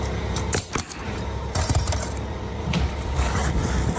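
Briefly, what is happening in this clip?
Sharp knocks and clicks from roofing work on a shingle roof, four louder ones spread over the stretch, over a steady low rumble.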